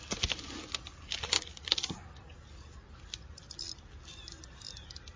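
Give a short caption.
Fishing rod with a spinning reel being lifted from a metal rod holder and handled to bring in a hooked fish.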